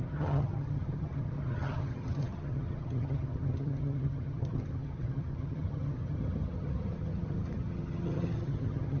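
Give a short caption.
Turbocharged Volkswagen four-cylinder engine and exhaust, with the downpipe cutout open, heard from inside the cabin while driving. The engine drones steadily for long stretches, with a few shifts in pitch as speed and gears change.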